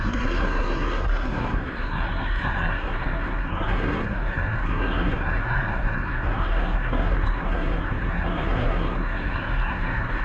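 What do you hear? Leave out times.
Large brushless electric RC off-road trucks running hard: high motor whine that keeps rising and falling as they accelerate and back off, over the noise of tyres churning the ground.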